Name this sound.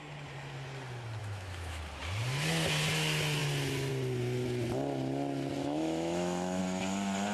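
rally car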